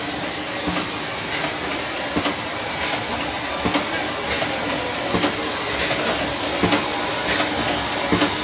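KartridgPak chub packaging machine running as it pulls film and clips chub packages. A steady hum and hiss of air runs under a sharp mechanical clack that repeats about every second and a half.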